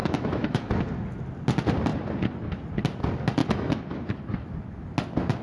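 Fireworks going off: clusters of sharp bangs, several a second, over a continuous low rumble, with a short lull a little before a last cluster near the end.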